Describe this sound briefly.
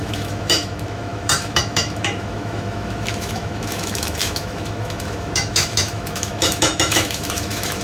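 Water boiling in a stainless steel pot under a steady hum.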